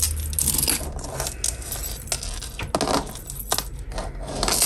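Metal costume jewellery clinking and jingling as it is handled and set down: a run of light clicks and rattles, the sharpest a little under a second in and another cluster near the end.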